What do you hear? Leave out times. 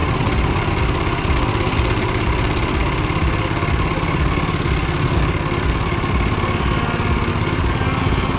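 Walk-behind tractor's small single-cylinder engine running steadily as it pulls the machine along, with an even, close-up low pulsing beat.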